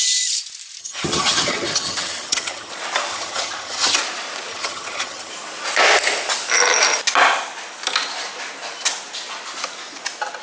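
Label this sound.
metal lathe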